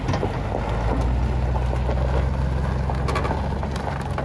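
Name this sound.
truck engine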